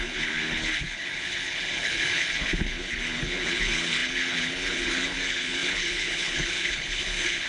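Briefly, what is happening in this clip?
Motocross dirt bike engine revving up and falling off again and again as the rider accelerates and backs off around the track, heard from a helmet camera with wind rushing over the microphone. Sharp thuds from bumps and landings break in now and then.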